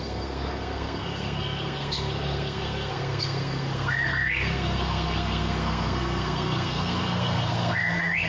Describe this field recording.
Bird sounds, Traffic Sound, In the woods, Zoom H2n MS+XY